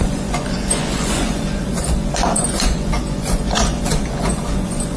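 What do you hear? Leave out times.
Serrated knife cutting a raw green mango on a wooden cutting board: irregular clicks and knocks as the blade goes through the firm flesh and meets the board, over a faint steady hum.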